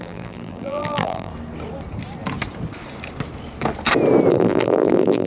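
Freestyle scooter on a concrete ledge: scattered clicks and knocks from the deck and wheels, with a short shout about a second in. From about three and a half seconds in, a louder rolling rumble of the hard wheels on rough concrete as the rider rolls in, cutting off near the end as he leaves the ground for the trick.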